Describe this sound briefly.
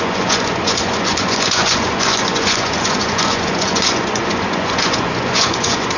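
Plastic 5x5 Rubik's cube being turned by hand, its layers clicking and rattling in quick irregular runs over a steady background hiss.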